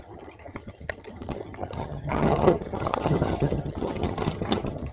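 Mountain bike clattering down a rough, rocky trail: a stream of knocks and rattles from tyres and frame hitting rocks, getting busier and louder about two seconds in.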